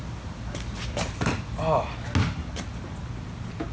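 Basketball being handled while it is spun on a fingertip: a few light taps, then one sharp, loud thump a little past the middle. A short vocal sound comes just before the thump.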